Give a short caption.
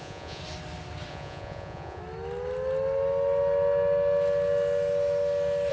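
Steam chime whistle of Beyer Garratt 14A 519, a 4-8-2+2-8-4 locomotive, sounding one long blast made of several notes at once. The pitch sags.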